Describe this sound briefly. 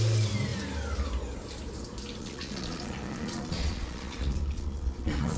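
Syil X7 CNC mill face milling with a 2-inch four-flute face mill at 6,500 RPM under flood coolant: a loud, steady spindle hum with cutting noise and coolant spraying.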